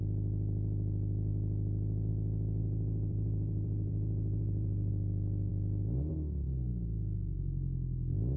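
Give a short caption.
Subaru Impreza WRX STI (GDB) turbocharged 2.0-litre boxer engine idling steadily, heard at its exhaust tailpipe.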